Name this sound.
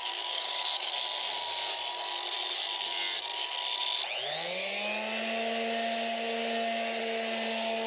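power sander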